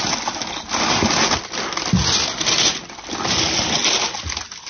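Tissue paper rustling and crinkling as it is handled and folded back by hand, in several irregular spells.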